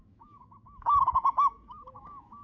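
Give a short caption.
Zebra dove (local Indonesian perkutut) singing.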